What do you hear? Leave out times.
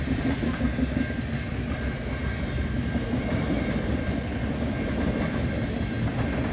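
CN freight cars rolling past a level crossing at about 36 mph, with a continuous rumble and steel wheels clacking over the rail joints. A steady high ringing tone from the crossing bell runs underneath.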